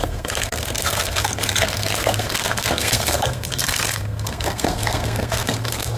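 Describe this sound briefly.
Panini Select soccer card pack wrappers being torn open and crinkled, a run of short rips and rustles.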